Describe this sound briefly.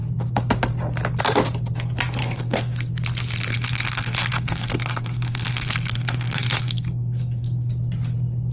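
Crinkly plastic blind-bag wrappers of mini figures being crumpled and torn open by hand.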